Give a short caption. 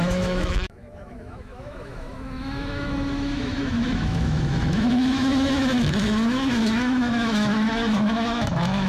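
World Rally Championship cars' turbocharged four-cylinder engines at high revs, pitch rising and dropping repeatedly with gear changes and throttle lifts as the cars race past one after another.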